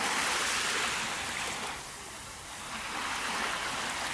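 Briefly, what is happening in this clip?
Ocean waves washing in slow swells.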